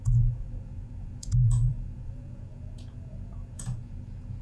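Several separate clicks of a computer mouse, about five spread out, two of them with a low thump, over a faint steady hum.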